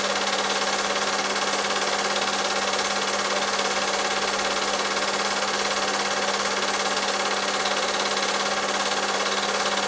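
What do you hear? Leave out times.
Cine film projector running: a steady mechanical whirr over a constant hum, unchanging throughout.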